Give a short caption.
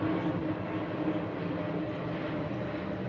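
Steady machine hum with a few held low tones, running on without change.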